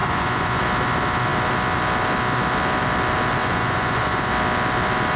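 Loud, steady vibrating buzz from the loose swivel-lock tab of a GoPro 360° swivel handlebar mount, shaken by engine vibration from a Yamaha Raptor 700R ATV under way. The buzz is so loud that it drowns out the quad's engine underneath.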